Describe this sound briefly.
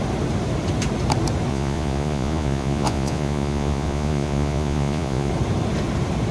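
Steady cabin noise of a Boeing 777-200LR airliner in cruise: a dense, low rush of engine and airflow noise.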